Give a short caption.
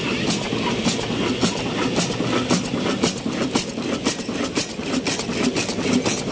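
Old 22 HP horizontal stationary diesel engine with a large flywheel, running steadily at slow speed.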